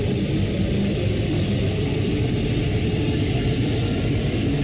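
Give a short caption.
A loud, continuous droning rumble with wavering low tones running through it, of a kind reported as an unexplained 'strange sound' heard over a city.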